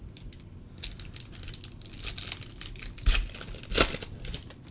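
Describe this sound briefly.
Foil pack of Panini Prizm World Cup soccer cards being torn open and crinkled in the hands.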